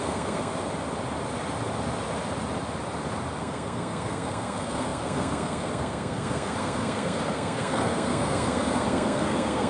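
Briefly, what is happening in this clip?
Sea surf washing on the shore, swelling and easing gently, with some wind on the microphone.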